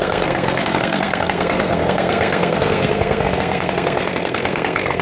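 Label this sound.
chainsaw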